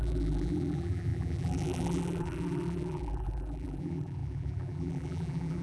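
DF Goblin kit car's Cobalt SS-sourced four-cylinder engine pulling away, its note climbing sharply about one and a half seconds in, holding, dropping back, then climbing again near the end.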